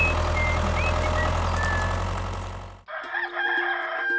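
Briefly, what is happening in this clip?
Tractor engine running steadily with a low rumble, a few short bird chirps over it.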